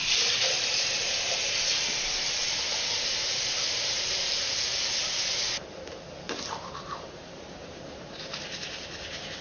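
Water running steadily from a tap into a sink, shut off suddenly about five and a half seconds in; a few faint knocks follow.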